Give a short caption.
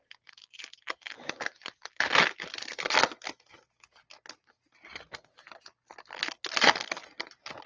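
Foil trading-card pack wrappers of Panini Mosaic football cards being torn open and crinkled by hand, in repeated bursts with short pauses between packs.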